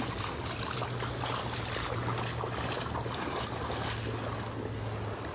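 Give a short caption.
Outdoor shoreline ambience: wind buffeting the microphone over gentle water at the water's edge.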